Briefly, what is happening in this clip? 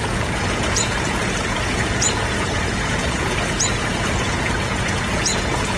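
Garden waterfall pouring: a steady rush of falling water.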